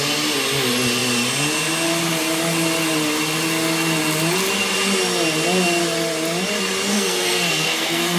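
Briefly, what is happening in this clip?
Vacuum cleaner running over carpet: a loud, steady rush of air with a motor hum that dips and rises in pitch.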